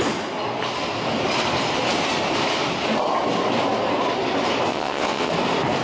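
Bowling alley din: balls rolling down the lanes with a steady rumble, broken a few times by sharp clatters of pins being struck.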